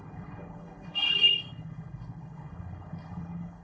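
A single short horn toot, about half a second long, about a second in, over a low steady rumble.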